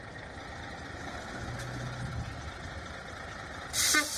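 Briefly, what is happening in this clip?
Mack semi tractor's diesel engine running as the truck drives across gravel and pulls up close.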